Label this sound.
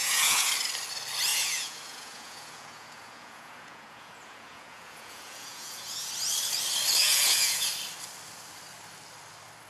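RC car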